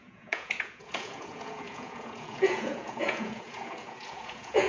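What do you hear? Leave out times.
Water splashing and gurgling in a home-made water-can aquarium air pump, uneven with several louder splashes.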